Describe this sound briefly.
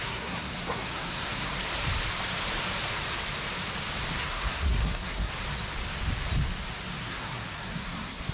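Wind buffeting the microphone in uneven gusts, with scattered clicks and rustles from a wire-mesh fish trap being handled at the water's edge.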